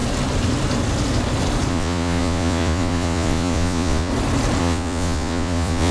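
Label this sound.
frying steak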